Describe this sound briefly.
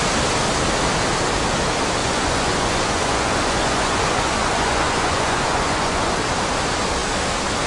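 Forest ambience of wind rushing through the trees.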